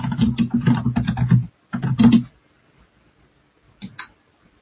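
Computer keyboard typing: a quick run of keystrokes for almost two seconds and a short burst more, then two sharp mouse clicks about four seconds in.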